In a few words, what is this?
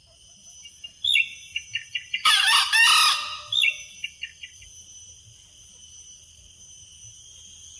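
junglefowl rooster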